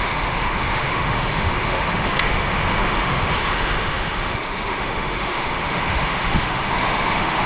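Steady distant rumble of an Air New Zealand Boeing 787's jet engines as it rolls down a wet runway, with a single sharp click about two seconds in.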